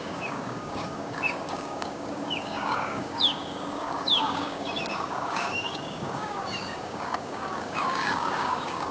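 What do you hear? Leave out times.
A flock of great egrets squawking at each other in short, harsh croaks.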